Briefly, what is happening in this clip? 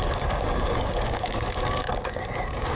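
A cyclocross bike ridden hard over rough ground.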